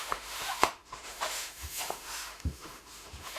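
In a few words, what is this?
canvas sheet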